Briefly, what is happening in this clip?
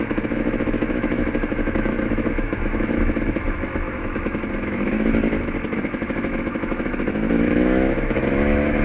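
Dirt bike engine under way, revving up in repeated climbs that drop back and rise again as it accelerates through the gears.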